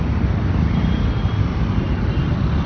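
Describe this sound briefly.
Busy road traffic at a city junction: engines of motorcycles, cars and a CNG auto-rickshaw passing close.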